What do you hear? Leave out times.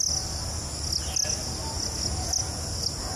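Outdoor insect chorus.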